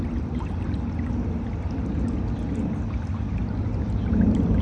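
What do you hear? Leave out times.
Floodwater pouring out of a concrete culvert and running down a narrow grassy channel.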